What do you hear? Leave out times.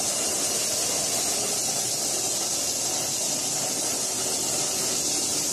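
Cleaning spray lance of a foam nebulizer jetting onto a stainless conveyor machine: a steady, unbroken hiss.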